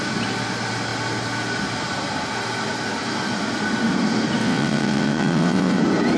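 Roller coaster train rolling along its track: a steady rumble that grows louder over the second half and peaks near the end.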